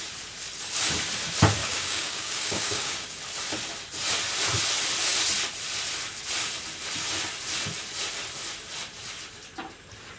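Food sizzling on the stove: an uneven hiss that rises and falls, with a few light knocks of kitchenware, the sharpest about a second in.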